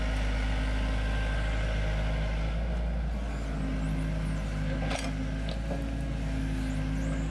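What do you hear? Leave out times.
Mini excavator's diesel engine running steadily while it digs.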